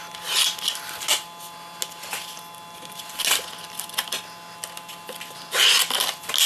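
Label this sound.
metal filing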